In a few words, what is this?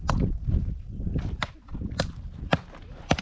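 knocking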